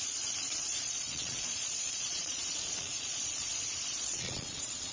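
Oil sizzling steadily as sliced onions and tomatoes fry in a nonstick pan, with soft scrapes of a wooden spatula stirring them.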